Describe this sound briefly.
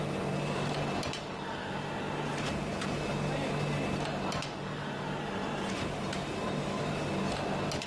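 Automatic cotton swab machine running: a steady motor hum under fast, dense clicking and clattering from the swab conveyor and mechanism.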